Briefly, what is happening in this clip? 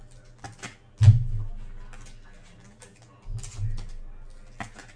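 Trading cards being handled on a table.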